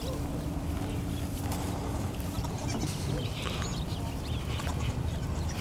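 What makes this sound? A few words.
goat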